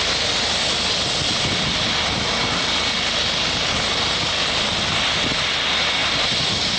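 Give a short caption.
Air ambulance helicopter running on the ground before takeoff: a steady turbine whine with rotor and engine rush.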